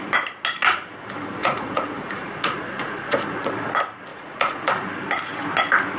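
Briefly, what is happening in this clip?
A spoon stirring and scraping around a stainless steel bowl, mixing a wet mix of egg white, butter and flaxseed powder.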